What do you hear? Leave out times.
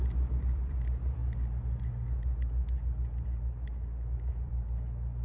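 Steady low rumble that slowly fades, with faint small clicks scattered through it.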